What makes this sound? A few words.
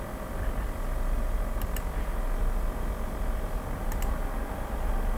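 computer keyboard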